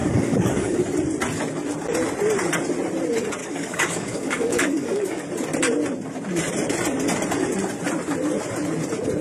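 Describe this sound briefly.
Racing pigeons cooing continuously in a small wooden loft, their low warbling coos overlapping throughout.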